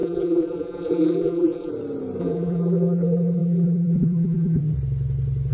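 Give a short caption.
Mercedes-Benz E450 coupe revved while standing still, its exhaust note boosted by an aftermarket JUST active sound generator (a 'virtual exhaust'). The note rises and falls in several quick rev blips, and its character switches abruptly a few times.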